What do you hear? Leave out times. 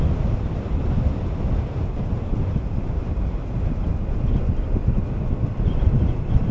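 Wind rushing and buffeting over the microphone of a moving motorcycle, with road and engine noise blended underneath. It is steady, with no distinct engine note standing out.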